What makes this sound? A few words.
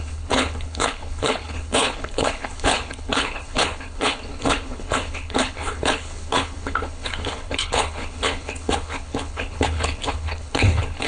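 chewing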